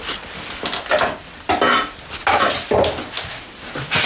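Several sharp knocks and light clatter of small objects being handled around a wooden lathe bench, as a fallen oil bottle is picked up.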